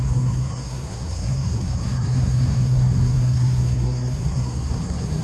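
A low, steady engine rumble that dips briefly about half a second in and stops near the end, with insects buzzing faintly and high above it.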